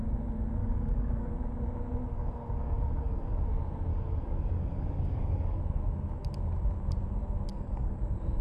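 Steady riding noise of a RadRover fat-tyre e-bike on an asphalt path: wind rushing over the action camera's microphone mixed with the rumble of the fat tyres on the pavement.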